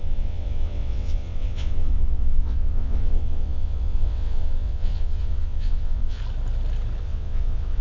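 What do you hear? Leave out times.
A 4x4 pickup truck driving on an off-road trail: a steady low engine and drivetrain rumble with wind noise on the microphone.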